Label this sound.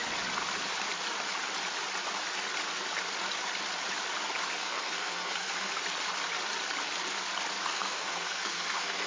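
rooster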